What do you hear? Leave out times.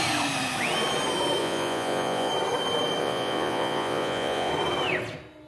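CNC router spindle running with a steady whine while its bit mills a clear acrylic sheet.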